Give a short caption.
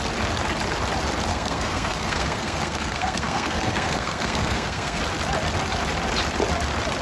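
Steady hiss and patter of the boat's water sprayers showering the sea surface at the stern, as used in pole-and-line tuna fishing, with a few faint knocks.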